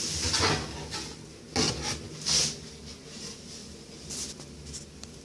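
Bathroom vanity cabinet door being pulled open: a rustle about half a second in, then a sharp click about one and a half seconds in, the loudest sound, and a softer knock just after.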